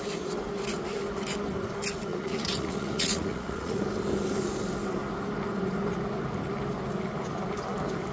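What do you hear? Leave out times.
A small motor running steadily at one unchanging pitch, a low hum with a whine above it, over a steady hiss, with scattered light clicks and rattles throughout.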